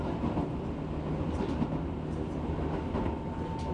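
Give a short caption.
Tobu 6050 series electric train running along the line, heard inside the carriage: a steady rumble of wheels on rail with scattered clicks at the rail joints and a faint steady high tone.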